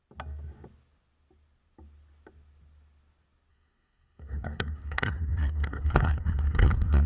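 A bicycle standing still, with a few faint clicks. About halfway in it sets off, and wind rumble on the microphone with rattling over the cracked pavement comes in and grows louder as it picks up speed.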